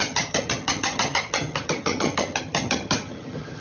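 Chalk tapped rapidly against a blackboard as dots are stippled inside a drawn box to stand for gas molecules: a quick, irregular string of sharp taps, about six a second, that stops about three seconds in.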